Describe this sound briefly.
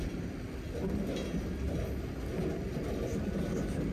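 Steady low rumble of a loaded centerbeam flatcar rolling slowly along the track, with faint clicks from the wheels and rails.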